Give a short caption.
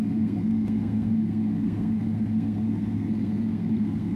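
Cabin noise of a Boeing 777-300ER taxiing with its GE90-115B engines at idle thrust: a loud, steady low drone with faint steady tones above it, holding even throughout with no spool-up.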